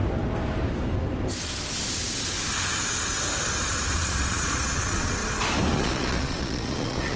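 R62A subway train standing at the platform with its equipment running as a low rumble. About one and a half seconds in, a sudden loud hiss of air starts and lasts about four seconds: the air brakes releasing before departure.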